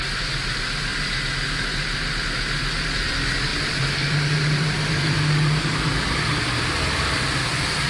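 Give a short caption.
Car driving on a highway: steady road and tyre noise with a hiss, growing gradually louder.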